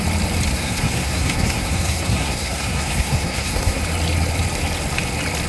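Water running steadily from the automatic fill line into a plastic ice cube tray used as a chicken waterer, as the system tops the dish off with fresh water.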